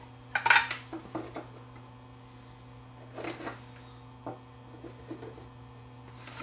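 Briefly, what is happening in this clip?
Scattered light metallic clinks and taps of a soldering iron and small parts being handled while a capacitor is soldered back onto a compact fluorescent bulb's ballast board.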